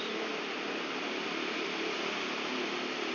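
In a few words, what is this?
vehicle engine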